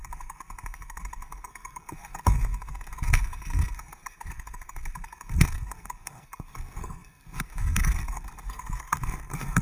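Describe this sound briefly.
Mountain bike pushed uphill on foot over a muddy trail: irregular low thumps and rumble from footsteps and the jolting bike, with a few sharp clicks and rattles from the bike.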